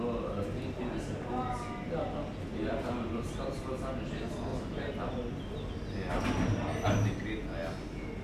quiet country side station on a sunday afternoon. everybody is waiting for the train to Graz.
(SD702 AT BP4025)